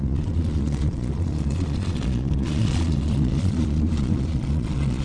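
Steady low rumble of road and engine noise heard from inside a moving car, with a brief swell of hiss nearly three seconds in.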